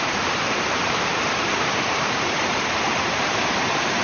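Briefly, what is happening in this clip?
Steady rush of falling water from the Kravica waterfall and its river cascades, an even roar with no single splashes.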